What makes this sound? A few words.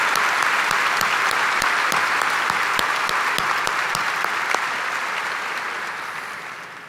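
applause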